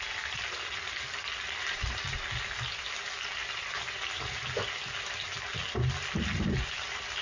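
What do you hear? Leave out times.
Chicken pieces sizzling steadily in oil and tikka masala spice paste in a non-stick frying pan, with a silicone spatula now and then knocking and scraping against the pan as they are stirred.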